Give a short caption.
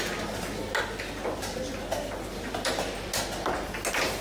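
Plastic chess pieces clicking down on the board and chess clock buttons being tapped, sharp clicks at irregular spacing.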